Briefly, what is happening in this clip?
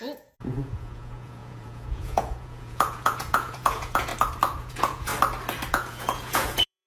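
Domestic cat yowling.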